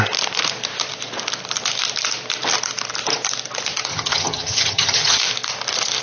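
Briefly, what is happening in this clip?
A Paqui One Chip Challenge packet being torn open and crinkled in gloved hands: a continuous run of sharp crinkles and tearing.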